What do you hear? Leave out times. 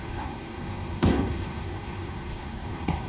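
Chicken filling in milk sizzling and bubbling gently in a frying pan.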